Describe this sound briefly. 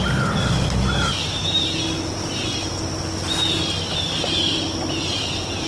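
Summer outdoor ambience: a steady high-pitched insect drone with a repeating pattern of short chirps.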